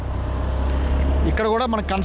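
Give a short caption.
Motorbike engine running while riding, with wind noise on the microphone.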